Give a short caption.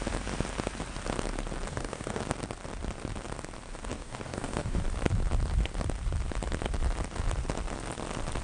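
Heavy rain falling on an umbrella held over the camera and on the wet street: a steady, dense hiss of drops.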